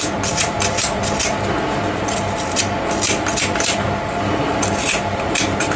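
Fibreglass scratch brush scrubbing a small piece of model rail clean, heard as short, sharp, irregular scratches about one or two a second over a faint steady hum.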